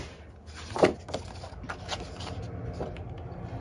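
Paper handling: a loose book page being moved and laid down over cardboard on a table, with a sharp rustle about a second in and softer rustling after.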